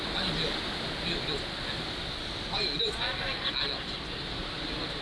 橋仔村, Beigan Township - Small fishing village
Small port, Sound of the waves, tourists
馬祖列島 (Lienchiang), 福建省 (Fujian), Mainland - Taiwan Border, 13 October 2014